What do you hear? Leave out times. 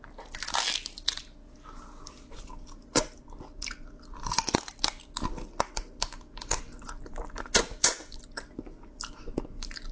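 Close-up eating sounds of a cooked crab being eaten by hand: shell crunching and cracking between the teeth and the meat being chewed, in irregular bites throughout.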